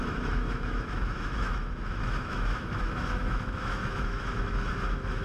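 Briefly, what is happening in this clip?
Motorcycle engine running at riding speed, its pitch drifting slowly up and down, under heavy wind rumble on the microphone.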